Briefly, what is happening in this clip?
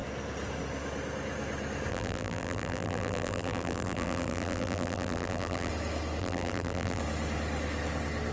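Diesel passenger train pulling out of the station, its engine running with a deep steady hum and a pitch that rises slowly as it gathers speed.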